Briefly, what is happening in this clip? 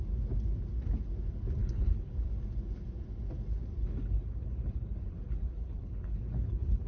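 Car driving along, a steady low rumble of road and engine noise with faint scattered ticks.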